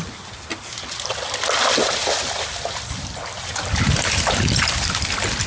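Dogs wading and splashing through shallow water, in two spells: one about one and a half seconds in and a louder one around three and a half to four and a half seconds in.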